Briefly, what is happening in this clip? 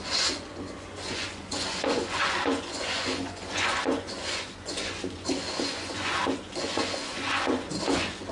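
Hand mixing raw broken rice with chopped vegetables, spices and oil in a non-stick cooking pot: irregular knocks and clinks against the pot with a gritty rustle of the grains.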